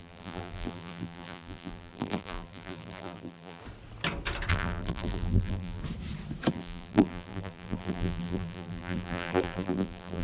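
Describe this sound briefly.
Handling noises as a truck air filter element is swapped in its housing: irregular knocks and clunks of the filter and housing parts, with some rustling between them.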